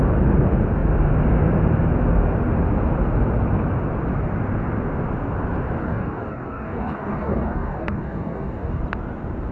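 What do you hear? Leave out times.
City street traffic noise picked up by a tiny spy camera's built-in microphone.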